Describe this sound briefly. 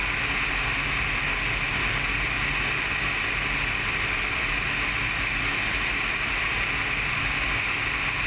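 Steady wind rush on the camera's microphone from a motorcycle cruising at highway speed, with the bike's engine running underneath.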